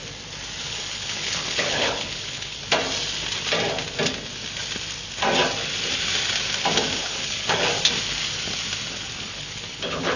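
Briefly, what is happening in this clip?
Meat sizzling on a hot gas grill's grate with a steady hiss.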